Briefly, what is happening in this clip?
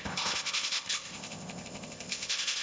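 Heat deflection and Vicat softening point test apparatus running with a steady hum.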